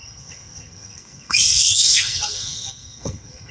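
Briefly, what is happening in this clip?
Steady thin high-pitched insect drone.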